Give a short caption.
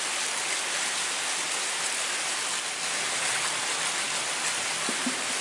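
Steady, even water noise, a hiss like rain on a surface.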